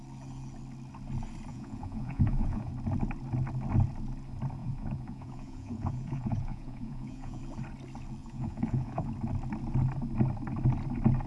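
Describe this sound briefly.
Water sloshing and slapping against the hull of a Hobie Outback fishing kayak at sea, over a steady low hum. Frequent small knocks and creaks from the boat and gear come through it, with the sloshing swelling and easing irregularly.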